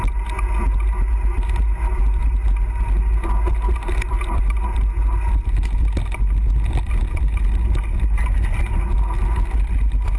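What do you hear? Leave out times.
Loud, steady wind rumble on an action camera's microphone while riding a mountain bike fast down a dirt singletrack, with tyre and trail noise mixed in.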